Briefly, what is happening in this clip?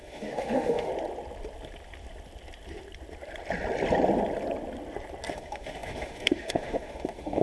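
Muffled underwater sound heard through a GoPro camera's waterproof housing.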